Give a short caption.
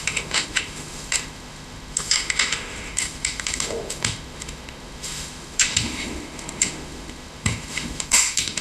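Small plastic building bricks clicking and snapping as they are handled and pressed together by hand, in many short, irregular clicks.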